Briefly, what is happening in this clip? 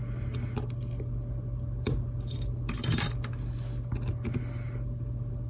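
Scattered light clicks and taps of small hand tools and tiny screws being handled while an iPhone is taken apart.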